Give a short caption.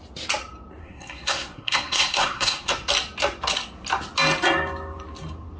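An H-frame shop press bending a strip of .080 aluminium between a 3D-printed punch and die.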